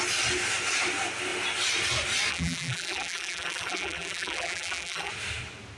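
Brisk back-and-forth scrubbing of the lower shelf of a steel rack with a wet brush, about three strokes a second, fading out near the end.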